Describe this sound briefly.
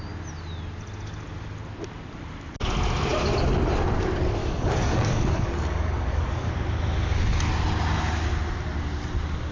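Road traffic noise from a wide multi-lane avenue, a steady roadside hum of cars.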